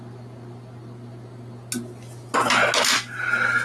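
Small metal tools clinking and clattering as fly-tying scissors are handled: one click about two seconds in, then a quick cluster of sharp metallic knocks, with a steady low hum underneath.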